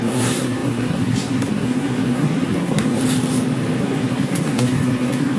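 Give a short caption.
Steady hum and hiss of a commercial kitchen with food sizzling on a flat-top griddle.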